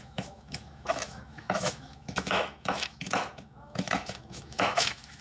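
Knife blade clicking and scraping against a cooked blue crab's shell as the gills are pried off: a dozen or so sharp, irregular clicks and cracks.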